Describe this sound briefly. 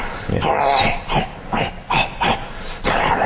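A person imitating a dog at play with a tennis ball: a run of short, irregular dog-like growls and grunts.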